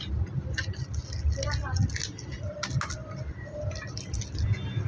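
Hands rubbing wet spice paste into a scored fish on a steel tray: quiet, scattered wet clicks and squelches of fingers on fish and metal, bunched around two and three seconds in.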